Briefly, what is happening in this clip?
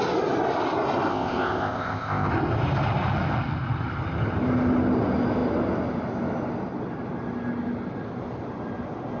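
F-35 Lightning's single F135 turbofan jet engine running loud.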